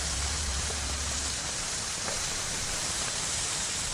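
Meat sizzling on an asado grill: a steady, loud hiss, with a low hum underneath that stops about one and a half seconds in.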